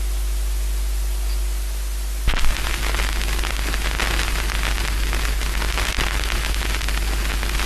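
Turntable stylus set down on a vinyl record with a sharp click about two seconds in, then the crackle and scattered pops of the lead-in groove as the record spins. A low mains hum sits underneath.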